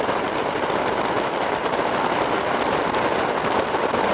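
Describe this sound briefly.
Steady rush of wind and road noise from a motorcycle cruising along at road speed, heard from a camera mounted on the bike, with a faint crackle of wind buffeting.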